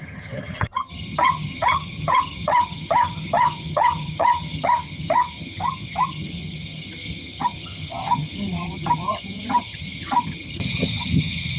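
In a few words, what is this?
night animals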